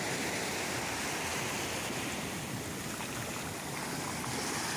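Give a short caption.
Small ocean waves breaking and washing up the sand.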